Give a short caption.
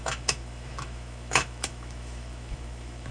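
Casino chips clicking against each other a few times as they are picked up and handled.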